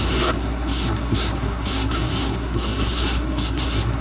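A black felt-tip marker writing letters on cardstock: a series of short, faint scratching strokes as each letter is drawn, over a steady low hum.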